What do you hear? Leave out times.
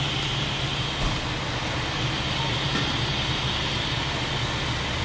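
Steady low rumble of street background noise, like traffic.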